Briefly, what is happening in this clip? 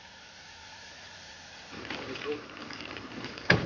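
A car on a wet driveway.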